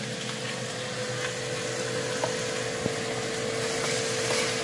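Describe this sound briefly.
Sliced carrots and onions sizzling in a frying pan as a wooden spoon stirs and scrapes them, with a few light knocks of the spoon on the pan.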